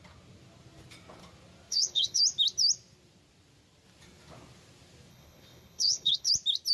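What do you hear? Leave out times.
Cinereous tit (gelatik wingko) singing.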